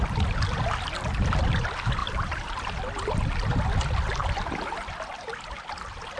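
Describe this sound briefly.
Rushing water of the Dunajec river, a steady hiss, with low rumbles that come and go.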